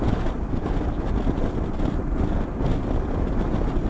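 Wind buffeting the camera's microphone on a Royal Enfield Himalayan motorcycle at highway speed, over a steady rush of engine and road noise.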